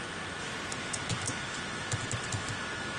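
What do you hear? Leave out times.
Computer keyboard being typed on.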